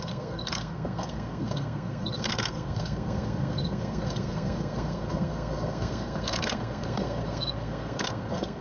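Bursts of rapid single-lens reflex camera shutter clicks, fired several times, with short high peeps between them over a steady low background.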